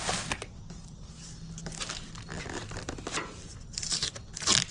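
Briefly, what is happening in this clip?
A cardboard box being handled and opened: tape tearing and cardboard flaps crinkling and rustling, with irregular sharp clicks and knocks as the box is turned over.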